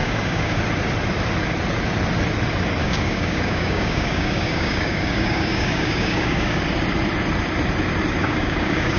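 Heavy diesel construction machinery running steadily: an even, low engine drone with no revving.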